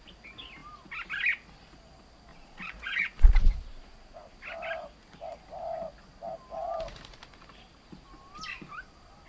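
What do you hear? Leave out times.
Birds at a feeding table, common mynas among them: short chirps and calls come again and again, with wing flaps as birds fly in and land.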